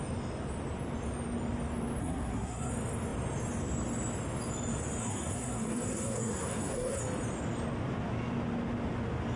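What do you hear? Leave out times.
N700-series Shinkansen, an eight-car JR West/Kyushu set, pulling slowly along the platform and drawing to a stop.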